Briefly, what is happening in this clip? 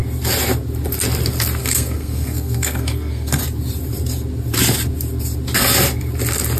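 Fingers crumbling and sifting gym chalk powder: soft gritty crunches and rustles at irregular intervals, over a steady low hum.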